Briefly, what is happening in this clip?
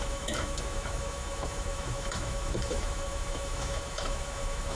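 Scattered small clicks and taps of a pick tool working a plastic wiring-harness clip behind a car's push-to-start button.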